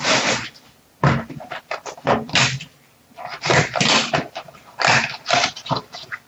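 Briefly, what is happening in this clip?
Foil hockey card pack being torn and worked open by hand: a faint, irregular run of short rustling and ripping noises. The wrapper is hard to tear open.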